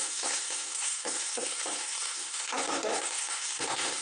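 Cooked rice frying over high heat in a non-stick frying pan, with a steady sizzle. Repeated short scrapes of a spatula across the pan as the rice is pushed to one side.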